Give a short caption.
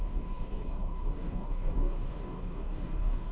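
Interior running noise of an R188 New York City subway car: a steady low rumble of the wheels on the rails.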